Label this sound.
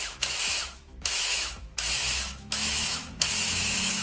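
power edger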